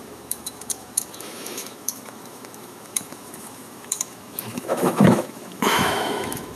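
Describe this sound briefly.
Light metallic clicks of a Charter Arms Bulldog revolver's stainless frame and crane being handled and fitted together, scattered and irregular.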